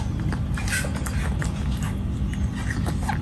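Baby monkey chewing on a piece of fruit: small wet smacking clicks scattered irregularly, over a steady low hum.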